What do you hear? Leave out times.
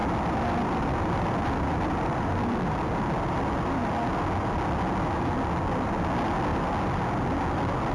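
Steady road and engine noise inside a car's cabin cruising at motorway speed, an even rumble of tyres and engine with no changes.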